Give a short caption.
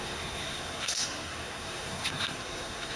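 Short crinkling rustles of a stencil sheet and painter's tape being handled and pressed onto a wall.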